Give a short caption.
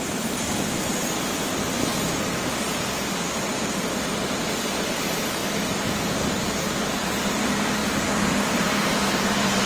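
Jet engines of an Airbus A350 running on the ground: a steady rushing hiss.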